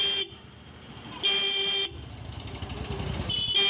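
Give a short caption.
Bosch electric disc car horn sounded in short, loud toots.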